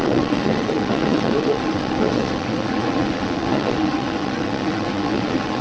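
Diesel limited express train heard from inside the front car behind the cab, engine running and wheels rolling steadily over the rails as it pulls out through the station tracks, with a few faint wheel clicks over rail joints in the first second and a half.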